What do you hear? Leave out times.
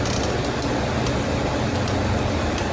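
Grooming shears snipping fur around a dog's hind paw, a few scattered short snips over a steady low hum.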